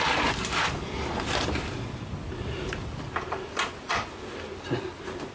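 Small clicks and scrapes of a screwdriver working the screws out of a Ford Mondeo Mk3's undertray, with two sharp clicks about three and a half seconds in.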